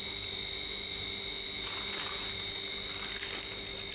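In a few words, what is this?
plastic bag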